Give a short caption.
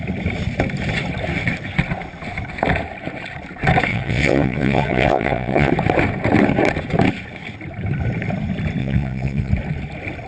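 Muffled underwater water noise heard through a GoPro's waterproof housing held below the surface, uneven sloshing and gurgling with frequent short knocks and scrapes from the camera being handled.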